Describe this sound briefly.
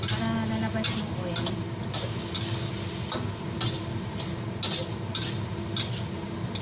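Metal spatula scraping and clanking against a wok as pork and celery are stir-fried, over a steady sizzle from the hot pan. The clanks come in quick irregular runs, thick through most of the first two-thirds.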